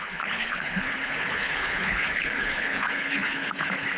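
Small boat under way: a steady rush of water and wind, a faint steady hum, and scattered short ticks and splashes.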